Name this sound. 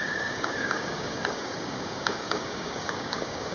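woodpecker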